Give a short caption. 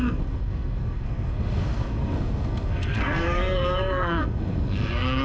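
Angus cattle mooing.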